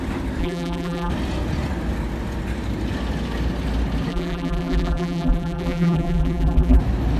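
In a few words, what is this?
diesel shunter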